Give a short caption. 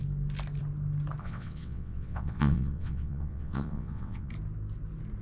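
Pomegranates being torn open and deseeded by hand over a metal tray.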